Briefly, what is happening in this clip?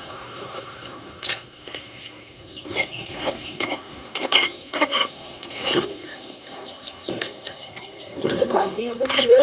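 Metal spatula scraping and clinking against an aluminium karai at irregular intervals as cooked sanche shak greens are scooped out into a bowl, over a faint sizzle from the pan.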